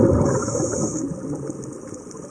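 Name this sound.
air bubbles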